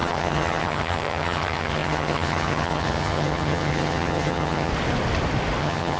菓葉村, Huxi Township - On the bank
On the bank, Tide, Near the fishing port
Zoom H2n MS +XY